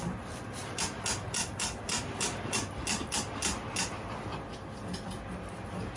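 Guinea pig chewing hay: a regular run of about a dozen crisp crunches, roughly four a second, starting about a second in and stopping about four seconds in.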